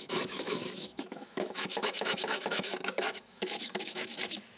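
Gasket scraper scraping old insulation foam and adhesive residue off the inside of an outboard motor's hood, in quick repeated strokes with a short pause about three and a half seconds in.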